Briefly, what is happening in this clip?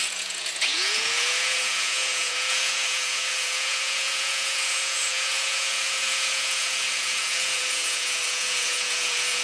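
Corded electric angle grinder with a wire wheel scrubbing a steel truck frame, the motor running at a steady pitch.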